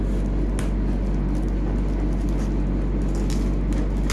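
Scissors cutting through foil gift wrap, with a short crinkle about a second in and a louder, sharper one near the end, over a steady low hum.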